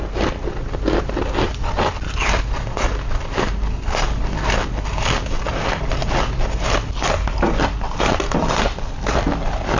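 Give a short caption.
Soft freezer frost being bitten and chewed close to the microphone: a dense, continuous run of crisp crunches and crackles.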